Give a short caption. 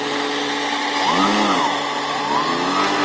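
Brushless outrunner motors and propellers of a homemade RC hovercraft running.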